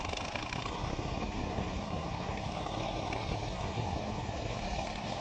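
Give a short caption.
Diesel train engine running steadily under load.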